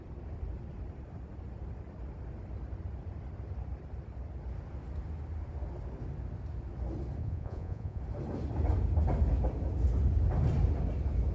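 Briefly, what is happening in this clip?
MTR Kwun Tong line Q-train arriving at the platform.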